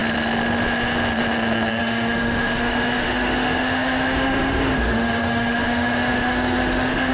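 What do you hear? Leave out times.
Onboard sound of the Ligier JS53 EVO2 racing prototype's Honda 2.0-litre four-cylinder engine at full throttle. The note climbs steadily and steps down briefly with each upshift, several times.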